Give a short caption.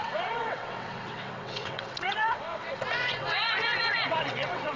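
Unintelligible shouts and calls from players and spectators during a youth soccer match, several voices at a distance.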